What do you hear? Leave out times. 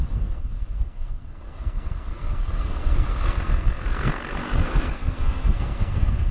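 BMW R1100GS's air/oil-cooled boxer-twin engine running steadily as the motorcycle rides along, its note drifting slightly in pitch, under a heavy low rumble on the microphone.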